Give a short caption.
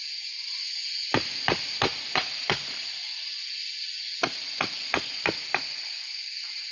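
A blade chopping and notching a green wooden pole.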